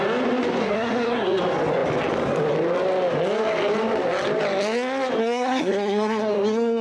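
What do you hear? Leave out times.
Ford Fiesta WRC rally car's turbocharged 1.6-litre four-cylinder engine at full throttle in several passes, its note climbing and dropping again and again with gear changes.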